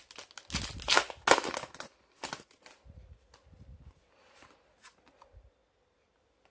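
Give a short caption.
Foil Pokémon Hidden Fates booster pack wrapper being torn open and crinkled by hand.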